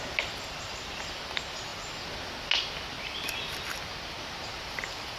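Steady outdoor background noise with a few sharp clicks or knocks, one about half a second in and the loudest about two and a half seconds in.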